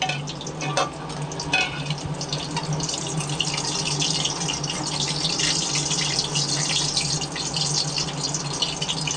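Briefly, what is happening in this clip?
Hot oil crackling and sizzling around quail frying in a steel kadai, with a steel ladle knocking and scraping against the pan as pieces are lifted out.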